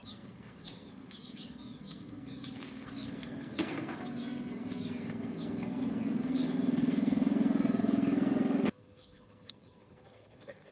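A bird repeats a short falling chirp about twice a second. Under it an engine hums, growing louder, then cuts off suddenly about nine seconds in.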